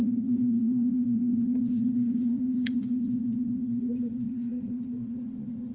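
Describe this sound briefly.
A steady, unchanging tone over faint noise.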